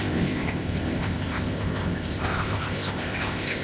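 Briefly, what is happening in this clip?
Freight train cars rolling past close by: a steady, loud rumble of steel wheels on rail, with irregular clicks as the wheels cross rail joints and now and then a brief wheel squeal.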